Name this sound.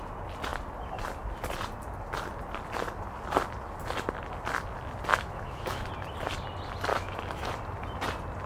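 footsteps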